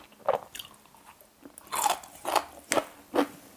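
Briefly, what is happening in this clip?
Close-miked eating.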